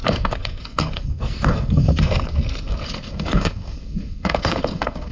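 Irregular knocks and thuds of hands-on work, about ten sharp hits spread unevenly over a few seconds, over low background noise.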